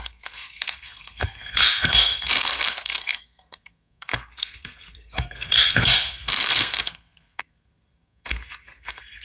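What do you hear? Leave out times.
Cookie press being worked over a metal baking tray: short bursts of clicking as the lever is squeezed, with knocks as the press is set down on the tray.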